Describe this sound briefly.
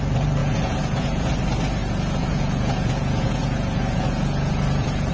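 Small engine aboard an outrigger fishing boat running steadily, a loud unchanging drone.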